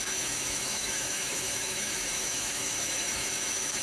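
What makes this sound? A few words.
water tap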